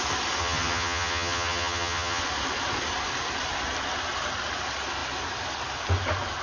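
Vigorous, steady sizzling and hissing as wet grated tomato and chopped sweet pepper hit hot oil in a frying pan of fried eggplant, onion and carrot, boiling off in steam. The sizzle slowly dies down.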